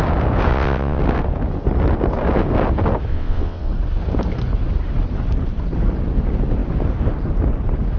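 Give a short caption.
Wind rushing over the microphone of a chin-mounted GoPro on a mountain bike riding down a dirt singletrack, a heavy steady rumble, with the noise of the tyres on loose dirt swelling louder several times.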